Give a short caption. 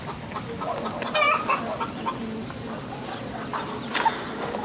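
Kalimero broiler chickens clucking in a few short bursts spread through.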